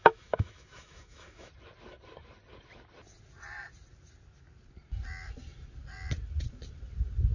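A wooden rolling pin knocks twice sharply on a wooden rolling board, then rolls dough across it with a low rumble in the second half. A bird gives three short calls, the first a little before the middle and two more close together after it.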